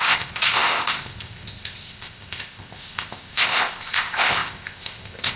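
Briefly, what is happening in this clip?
A cat splashing and lapping at the water of an electric pet drinking fountain: irregular short splashes several times over, with a steady low hum underneath.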